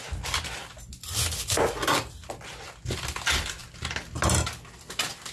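Chef's knife cutting through bok choy stems on a plastic cutting board: several sharp knocks of the blade on the board, the loudest nearly two seconds in and about four and a half seconds in.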